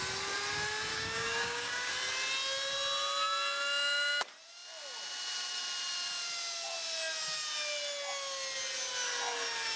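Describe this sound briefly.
Vacuum-cleaner motor spinning a CD up to its bursting speed with a rising whine.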